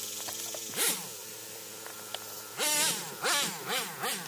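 Traxxas T-Maxx 3.3 nitro RC truck's small two-stroke glow engine running steadily at a distance, then blipped through several quick revs, rising and falling, in the last two seconds.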